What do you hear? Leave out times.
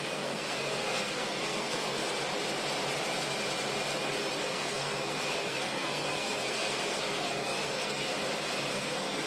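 Air Tractor AT-402 turboprop crop-spraying plane running on the ground: steady engine and propeller noise with a thin high turbine whine.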